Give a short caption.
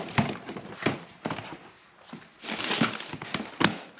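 Items being rummaged through in a plastic storage tote: hard plastic cases knocking and clacking against each other and the tote.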